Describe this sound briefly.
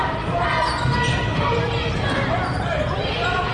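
A basketball bouncing on a hardwood court during play, with crowd and player voices throughout and scattered sharp knocks.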